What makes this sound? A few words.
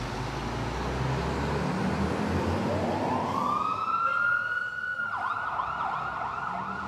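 siren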